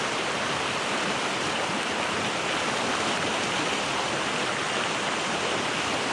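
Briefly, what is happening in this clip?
Fast river rapids rushing over rocks, a steady loud roar of white water close by.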